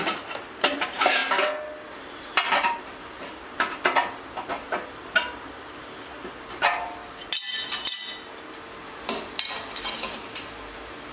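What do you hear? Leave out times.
Rapid metal-on-metal hammering of a small sheet-steel patch, knocking it into shape to fit a cutout in a motorcycle petrol tank. The hammering comes in three spells.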